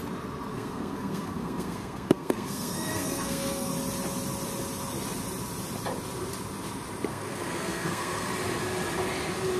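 Passenger train running: a steady rail rumble and hiss, with a sharp click about two seconds in, after which the hiss grows a little.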